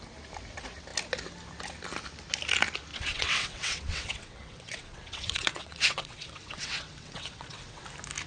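Dog chewing a raw gilt-head bream's head, with irregular wet crunches of the fish's bones, in bunches about two and a half and five and a half seconds in.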